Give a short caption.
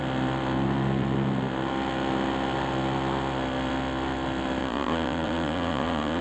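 RC aircraft's motor and multi-blade propeller running steadily, picked up close by the onboard camera's microphone: a continuous hum of several evenly spaced tones.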